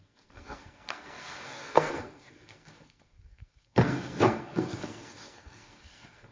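A padded fabric case scraping and rustling against cardboard as it is pulled out of its box. About four seconds in come several knocks and rustles as it is handled and set on a wooden table.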